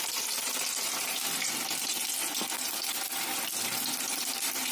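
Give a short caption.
Batter-coated fish fillets deep-frying in hot oil in a steel kadhai.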